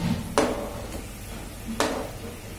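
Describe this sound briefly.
Steel spoon knocking and scraping on a plastic chopping board as thin potato slices are pushed off into a pot of frying onions and fenugreek leaves.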